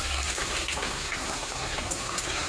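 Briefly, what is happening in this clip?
Urad dal batter deep-frying in hot oil in an iron kadhai.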